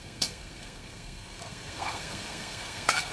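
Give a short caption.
Steady hiss of rain falling.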